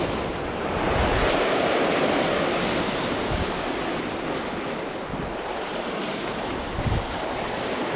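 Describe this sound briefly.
Surf breaking and washing over rocky reef, swelling and ebbing as each wave comes in, with wind rumbling and buffeting on the microphone.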